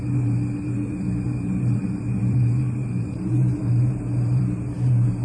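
Steady low electrical hum of a glass-top induction cooktop running under the pan, wavering slightly in loudness.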